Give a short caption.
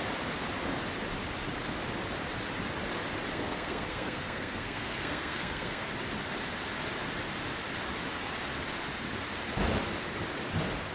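Heavy rain pouring steadily in a thunderstorm.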